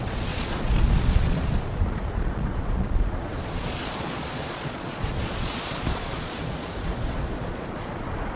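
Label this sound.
river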